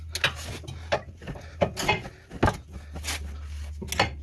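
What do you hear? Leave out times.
Ratcheting spanner working a brake caliper bracket bolt tight: a string of sharp metal clicks, irregularly spaced, about a dozen in all.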